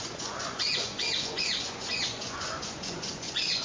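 Marmoset giving short, high-pitched chirping calls: a quick run of them about a second in and a couple more near the end.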